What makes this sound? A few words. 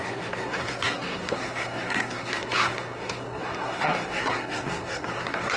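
fillet knife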